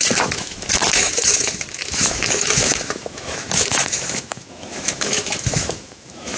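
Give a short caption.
Footsteps crunching on a gritty sand-and-gravel dirt trail, mixed with rustling, in irregular bursts with many small sharp clicks.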